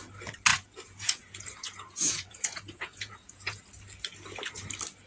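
Close-up eating sounds from fried chicken picked apart by hand: wet chewing and lip smacks with irregular small clicks and crackles.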